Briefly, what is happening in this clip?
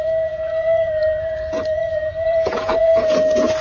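Minelab GPZ 7000 gold detector's threshold tone, a steady hum that wavers slightly a few times as the coil is swept over the dug hole; the wobbles could be ground noise rather than a target. Faint scuffs of the coil on the dirt.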